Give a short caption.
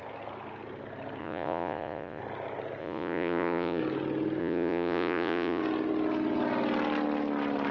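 Boeing-Stearman PT-17 biplane's radial engine and propeller droning in flight.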